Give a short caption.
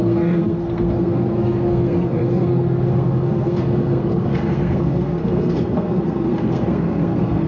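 Airbus A320 jet engine starting while the aircraft taxis, heard from a cabin seat by the wing.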